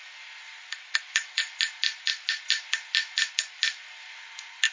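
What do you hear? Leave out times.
Small hammer tapping rapidly on a silver chain link's pin against a steel bench block.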